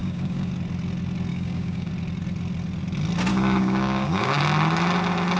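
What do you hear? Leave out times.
A Subaru Impreza WRX STI Spec C N12's EJ20 turbocharged flat-four with equal-length headers idles steadily.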